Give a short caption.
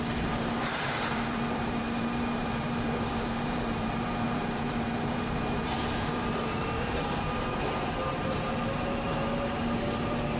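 Korail Line 3 3000-series electric train departing.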